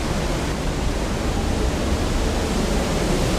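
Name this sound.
rushing water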